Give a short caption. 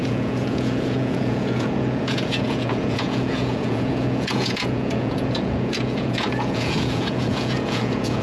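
Aerosol can of foaming coil cleaner spraying onto an RV rooftop air conditioner's coil with a crackling hiss, in two bursts.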